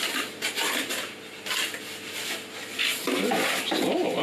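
Cardboard packaging rustling and scraping as a cordless chainsaw is pulled out of its box along with a cardboard insert, louder in the last second or so.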